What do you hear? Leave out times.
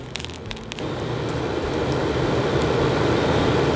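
Wood fire burning hard in a blower-fed homemade foundry furnace.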